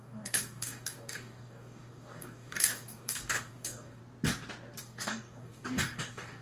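A run of sharp, irregular metallic clinks and clacks in small clusters, a few with a brief high ring, like hard metal objects knocking together.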